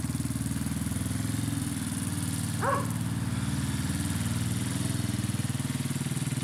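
A small engine running steadily with a low, fast-pulsing hum. About two and a half seconds in comes one short, high call that rises and falls.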